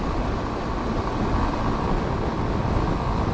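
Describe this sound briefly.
Yamaha Fazer 250's single-cylinder engine running steadily at highway cruising speed, mixed with wind rushing over the microphone.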